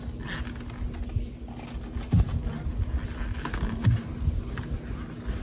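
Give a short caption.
Honeybees humming faintly and steadily around an opened hive, with scattered soft knocks and rustles from a frame and hive parts being handled.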